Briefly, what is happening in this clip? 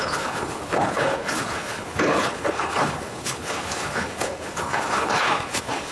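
Hard plastic knocking, clicking and scraping in irregular, separate knocks as a new grille assembly is lifted and slid into place under the plastic trim panel above it.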